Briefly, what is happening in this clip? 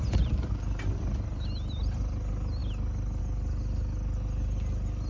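Game-drive vehicle's engine idling with a steady low rumble, with a few short high chirps heard now and then over it.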